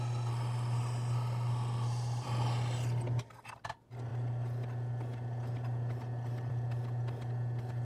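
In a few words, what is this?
drill press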